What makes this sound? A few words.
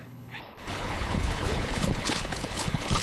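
creek water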